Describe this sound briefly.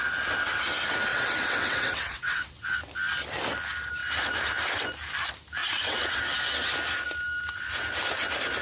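Electric 1:16 RC crawler pickup truck climbing a steep dirt bank.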